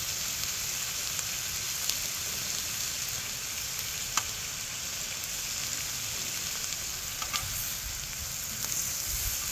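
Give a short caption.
Beef intestines, meat and button mushrooms sizzling steadily on a hot grill pan, with a few short clicks of metal tongs turning the food.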